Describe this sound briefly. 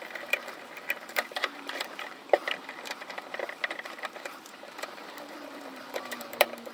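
Irregular small clicks, taps and light scrapes of a screwdriver and wire connectors being handled while wiring a terminal block.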